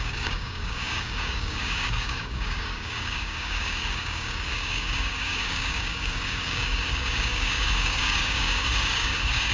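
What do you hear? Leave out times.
ATV engine running steadily as the quad is ridden along a dirt track, mixed with wind rumbling on the microphone.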